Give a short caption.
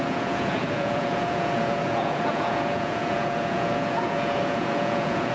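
Steady drone of large electric fans, a constant hiss with a steady two-note whine over it.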